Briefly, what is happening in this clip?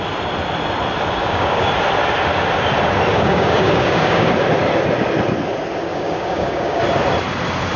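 Steady rumbling noise of an electric train approaching along the line.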